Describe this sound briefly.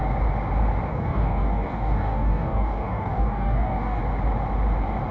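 A steady, deep rumble with an even hiss above it, with no breaks or separate events.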